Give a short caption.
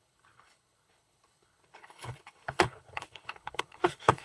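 Hands handling a plastic ship-model hull: irregular clicks and light knocks of the plastic parts, with short rustling bursts of masking tape being pulled and pressed on to clamp the glued hull halves together.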